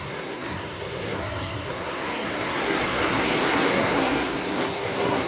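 A car passing close by on a wet road: engine and tyre hiss swell to a peak about three and a half seconds in, then fade.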